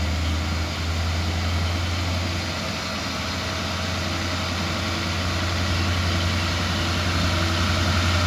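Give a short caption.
GBRf Class 73 electro-diesel locomotives running on their diesel engines as they approach and pass close by, a deep steady engine note growing louder.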